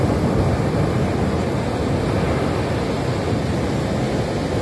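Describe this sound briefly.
Ocean surf breaking on a sand beach: a steady rumble and wash of waves.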